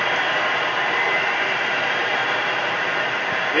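Steady murmur of a hockey arena crowd from a TV broadcast, played through the television's speaker and picked up by a phone, which gives it a thin, hissy sound.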